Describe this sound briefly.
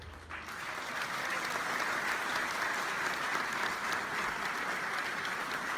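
Large audience applauding.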